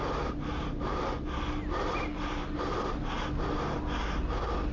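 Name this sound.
breathing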